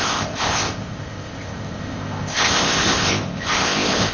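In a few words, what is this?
sewing machine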